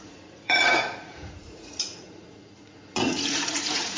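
A sharp metallic clink with a short ring just under a second in, then, from about three seconds in, water pouring steadily from a steel cup into a metal cooking pot.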